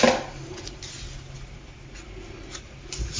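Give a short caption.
Foil booster-pack wrapper crinkling as a stack of Magic.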